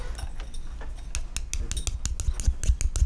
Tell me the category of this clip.
Soundscapes > Indoors